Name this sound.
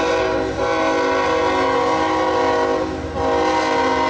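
train horn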